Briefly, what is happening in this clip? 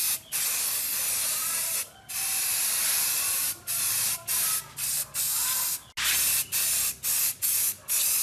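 Aerosol spray paint can hissing as it sprays metal machine parts.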